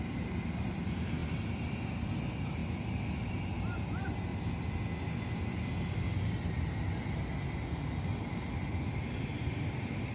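Large mobile crane's diesel engine running steadily with a low, even rumble.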